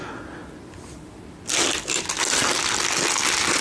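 A clear plastic bag crinkling as it is handled, starting a little before halfway after a near-silent pause.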